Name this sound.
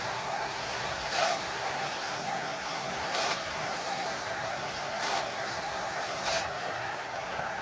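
belt sander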